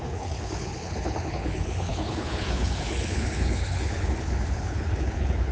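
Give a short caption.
Electric commuter train running along an elevated viaduct.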